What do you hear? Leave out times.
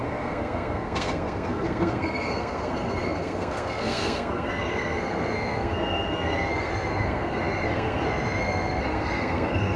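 Saikyo Line electric commuter train running into a station.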